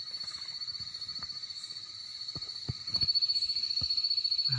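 Night insects trilling: a high, steady, rapidly pulsing trill that grows louder about two and a half seconds in. A few faint clicks and a short low voice sound near the end.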